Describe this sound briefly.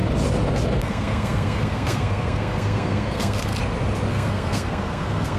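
Steady rumble of road traffic, with a few sharp clicks.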